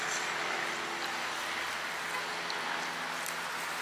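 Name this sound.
car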